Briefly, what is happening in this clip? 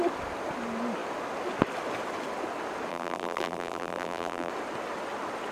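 Fast-flowing river water rushing over stones, with frequent small splashes and spatters.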